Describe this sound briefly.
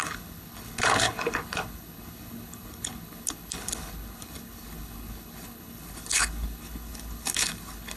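Hands handling plastic toy containers and slime add-ins: scattered plastic clicks, taps and crinkles.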